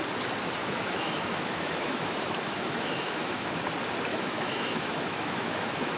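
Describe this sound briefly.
Stream water rushing steadily, a constant even hiss of flowing water.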